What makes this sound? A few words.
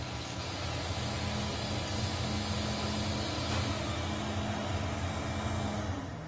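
table saw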